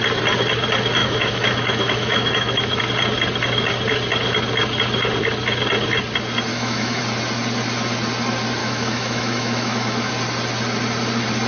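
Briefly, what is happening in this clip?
Logan 922 lathe milling a Woodruff keyseat into a shaft with a spinning keyseat cutter, the cutter's teeth ticking in a rapid, even rhythm.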